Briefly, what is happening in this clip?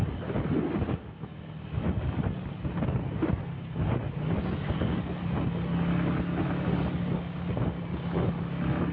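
Motorcycle engine running steadily while riding, heard from the bike itself, with wind buffeting the microphone.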